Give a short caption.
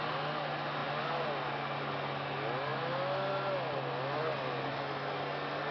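1971 Northway MKII snowmobile's 400cc two-stroke engine running under way, its pitch rising and falling again and again with the throttle.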